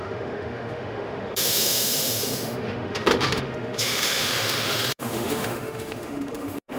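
Hot oil sizzling in a nonstick frying pan with an egg frying, a steady hiss that turns louder and sharper in a couple of short stretches. One sharp click partway through, and the sound drops out briefly twice.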